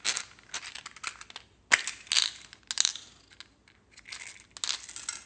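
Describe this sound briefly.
Small plastic beads and charms poured and dropped into a glass dish of clear slime, clicking and rattling in short bursts with pauses between.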